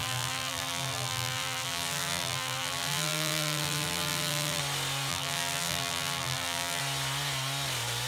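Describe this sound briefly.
Two-stroke chainsaw revving up from idle and running at high speed as it cuts into a tree trunk.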